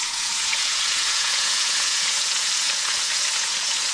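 Seasoned fish frying in hot oil and lard, sizzling steadily after a brief swell in the first moment as the fish goes in.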